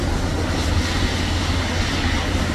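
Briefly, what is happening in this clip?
Steady low outdoor rumble of city traffic and railway background, with no single event standing out.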